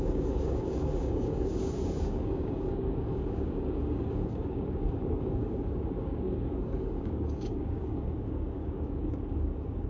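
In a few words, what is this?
car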